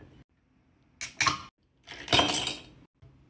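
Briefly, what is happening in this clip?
Small hard objects being handled and set down while unboxing: a string of irregular clicks, clinks and knocks.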